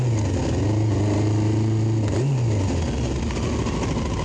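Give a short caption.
Small motorcycle engine running under way.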